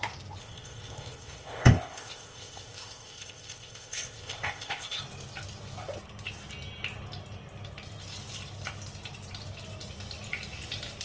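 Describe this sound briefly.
Ghee melting and sizzling in a nonstick karai, with many small crackles.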